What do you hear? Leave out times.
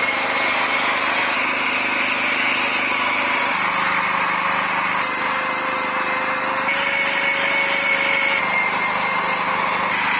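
Air compressor running steadily to feed a gravity-feed spray gun.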